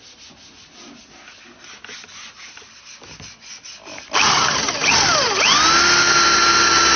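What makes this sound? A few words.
electric drill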